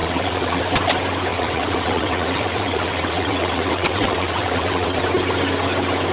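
Classroom room tone: a steady hiss with a low hum under it, broken by two short faint clicks, about a second in and about four seconds in.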